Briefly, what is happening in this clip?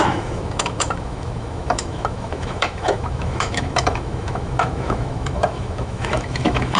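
Wrench on the mounting nuts of a BMW E46 DSC hydraulic unit, with irregular metallic clicks and taps as the nuts are loosened and pulled off.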